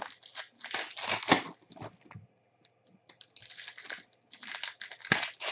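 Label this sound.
plastic wrapper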